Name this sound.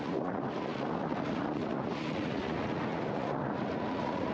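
wind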